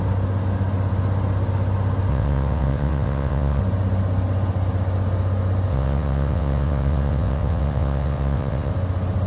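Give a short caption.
Aircraft engine droning steadily at a constant pitch, heard from inside the cockpit as the aircraft descends on final approach to land.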